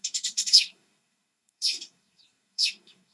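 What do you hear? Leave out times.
Small songbirds calling.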